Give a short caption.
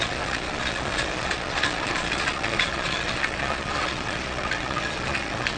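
PKP SM42 diesel-electric shunting locomotive pulling three flat wagons past at close range: the diesel engine running and the wheels clattering over the rails.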